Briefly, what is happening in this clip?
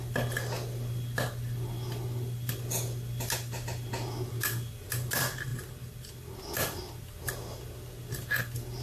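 A lock pick working the pins of a brass pin-tumbler padlock under tension: faint, irregular clicks and ticks as the pick lifts and drops the pins, a few of them sharper, over a steady low hum.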